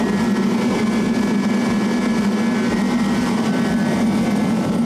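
Portable diesel forced-air space heater running at full output: a loud, steady rush of fan and burner over a strong even hum, with faint high whining tones.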